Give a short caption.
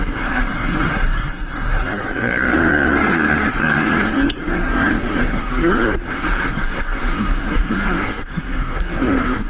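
Honda CRF250R dirt bike's single-cylinder four-stroke engine being ridden hard.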